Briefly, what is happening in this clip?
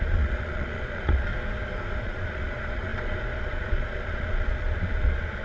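Caterpillar 140M Series 2 motor grader heard from inside the cab: the diesel engine runs with a steady drone and whine while the machine works, with low rumbling swells and a few sharp knocks and clanks from the frame and blade.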